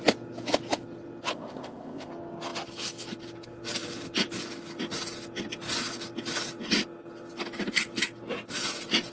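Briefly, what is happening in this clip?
Plastic food-storage containers and food packaging handled on a stone countertop.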